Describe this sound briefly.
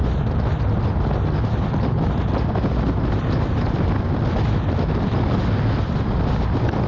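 Wind rushing over a bonnet-mounted camera's microphone together with the car's engine and tyre noise while driving at speed, loud and steady, deepest at the low end.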